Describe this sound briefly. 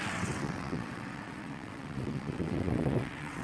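Road traffic on a busy road: cars and motorbikes passing one after another, each one swelling and fading, over a steady traffic hum.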